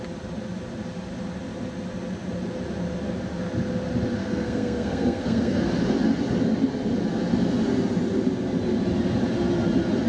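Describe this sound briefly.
Prague Tatra T6A5 tram running in on street rails, growing louder as it comes close. Its motor whine falls in pitch as it slows to a stop alongside.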